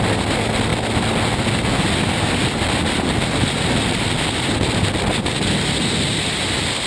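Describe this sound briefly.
Race car running at speed on a circuit, recorded onboard: a steady mix of engine noise and wind rushing over the microphone, with no clear gear changes or revving.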